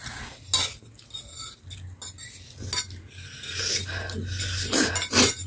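Metal forks clinking and scraping against ceramic plates as several people eat noodles, with a handful of sharp clinks spread through it.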